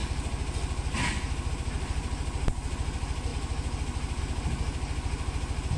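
Three-wheel road roller's diesel engine idling with an even, rapid chugging. A brief hiss comes about half a second in, and a sudden sharp clank just under two and a half seconds in is the loudest sound.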